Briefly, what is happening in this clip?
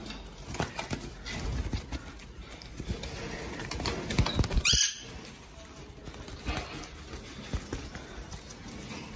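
Young yellow-streaked lories flapping and rustling their wings while being scratched by hand.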